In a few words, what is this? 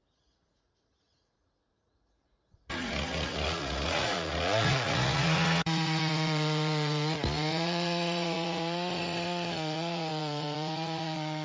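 chainsaw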